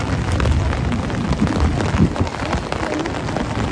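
Steady rain, with many drops tapping on an umbrella held over the microphone.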